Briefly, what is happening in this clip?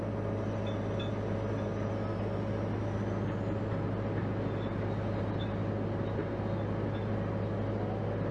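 Diesel engine of a Liebherr LTM 1750-9.1 mobile crane running steadily at constant speed, a low even drone with a steady tone over it.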